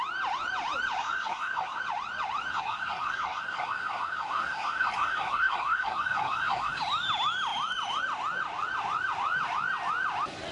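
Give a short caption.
Vehicle siren in a fast yelp.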